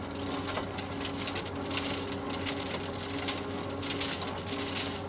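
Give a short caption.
An MB S18 screening bucket's rotating drum sifts damp soil on an excavator, with a constant dense clatter of soil and stones tumbling inside it. Under it the excavator's engine and hydraulics hum steadily.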